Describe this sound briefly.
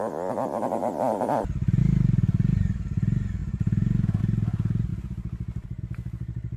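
Bajaj Dominar 400's single-cylinder engine running at low speed on a muddy off-road climb, swelling louder in several throttle bursts.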